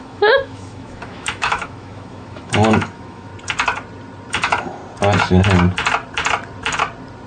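Keys of an RGB-backlit mechanical keyboard clicking under the fingers in small irregular bursts, a few presses at a time rather than steady typing. A brief voice sound comes under half a second in.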